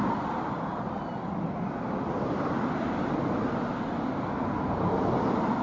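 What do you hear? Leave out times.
Fiat Ducato ambulance siren on a slow wail.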